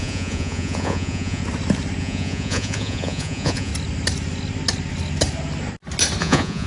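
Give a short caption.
Water running from an outdoor tap as tubers are washed under it.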